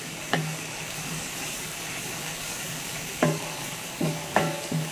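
Sunflower oil sizzling steadily in a pan of frying shallots and garlic with freshly added ground pepper, while a wooden spatula stirs the mix. The spatula knocks against the pan once about half a second in and several times in the second half.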